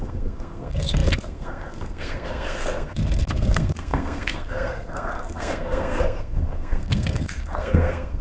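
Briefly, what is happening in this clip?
A person eating duck curry and mustard leaf: steady chewing and biting with wet mouth sounds and occasional crunches.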